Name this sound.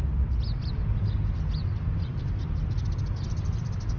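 birds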